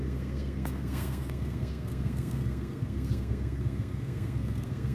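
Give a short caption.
Wind rumbling and buffeting on the microphone, unsteady in strength.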